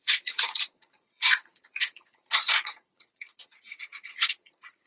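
Metal clicks and clacks from a GHK AKMS airsoft rifle being handled, its underfolding stock and safety lever being worked: several sharp clacks in the first three seconds, then lighter scraping and ticking.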